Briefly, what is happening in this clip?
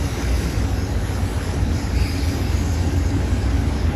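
Union Pacific double-stack intermodal well cars rolling past: a steady rumble of steel wheels on rail, with thin high wheel squeal on and off.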